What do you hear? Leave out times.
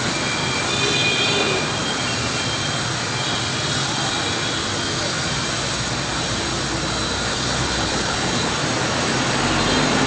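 Steady city traffic noise with faint voices mixed in.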